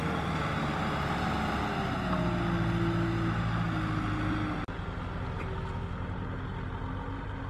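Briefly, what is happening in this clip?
Kubota M6040SU tractor's diesel engine running steadily while pulling a trailer heavily loaded with rice sacks.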